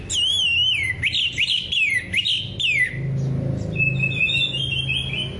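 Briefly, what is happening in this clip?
Orange-headed thrush (anis merah) singing: repeated phrases of quick, warbling notes that swing rapidly up and down in pitch, separated by short pauses, over a faint low hum.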